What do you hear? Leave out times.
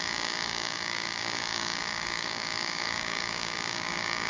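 AC TIG welding arc on aluminium, buzzing steadily.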